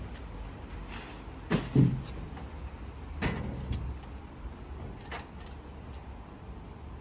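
Metal lid of a lockable street waste-bin enclosure thudding shut about one and a half seconds in, with a second knock soon after. This is followed by smaller clicks and keys jangling as it is locked with a key, over a steady low rumble.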